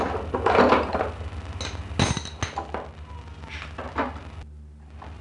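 Hand tools knocking, scraping and clinking on a luthier's workbench, with one short ringing metallic clink about two seconds in. A low steady hum runs underneath.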